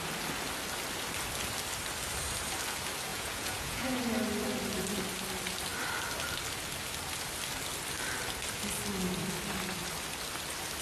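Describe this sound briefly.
Steady rain pouring down on a rooftop.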